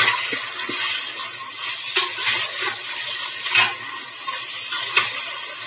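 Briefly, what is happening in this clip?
A metal spatula stirring bean sprouts and long beans in a stainless steel pot, scraping and clicking against the pot a few times, over a steady faint sizzle of the cooking vegetables.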